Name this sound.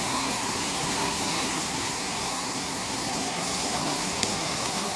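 river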